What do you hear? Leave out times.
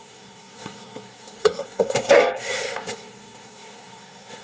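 Kitchen knife cutting potatoes on a wooden cutting board.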